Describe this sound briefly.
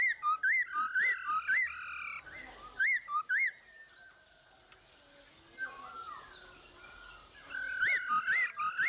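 Black-throated laughingthrush singing: loud bursts of quick, rising whistled notes, repeated many times with short pauses between, and a harsh rasping call late on.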